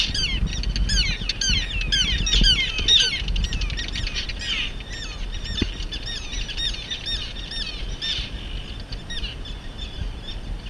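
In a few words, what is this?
tern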